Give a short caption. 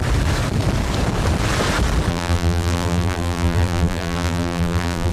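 Wind buffeting the microphone: a steady low rumble with a hiss spread above it.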